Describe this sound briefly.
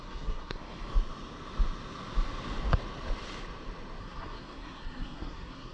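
Breaking surf and foaming whitewater washing around a stand-up paddleboard as it crosses small waves, with wind buffeting the microphone and a few sharp splashes.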